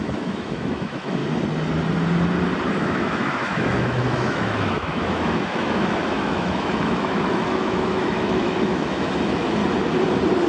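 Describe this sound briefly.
Mixed freight train of sliding-wall and tank wagons rolling out, the wagons rumbling and knocking over the rails.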